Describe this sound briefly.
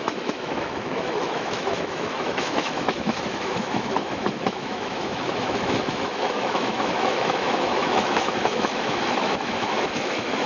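Passenger train running, heard from aboard a carriage: a steady rumble with the wheels clicking on the rails throughout.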